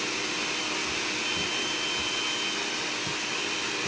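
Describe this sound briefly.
Countertop blender running at one steady speed, puréeing a green sauce; it starts at full speed at once.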